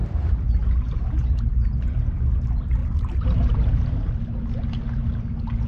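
Water lapping and splashing with small trickling ticks, over a steady low rumble of wind on the microphone. A low hum comes in about one and a half seconds in and runs on and off.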